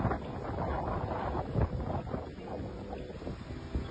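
Gusty storm wind buffeting the microphone in loud, irregular rumbling gusts, easing a little in the second half.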